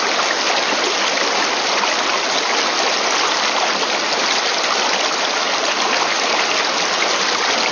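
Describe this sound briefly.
Steady, even rushing of flowing water, unbroken and unchanging throughout.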